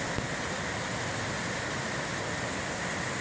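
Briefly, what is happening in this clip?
Mountain stream rushing over rocks and small cascades, a steady, even noise.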